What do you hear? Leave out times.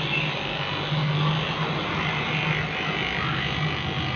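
Electric dog clipper buzzing steadily as it shaves a Shih-tzu's body coat.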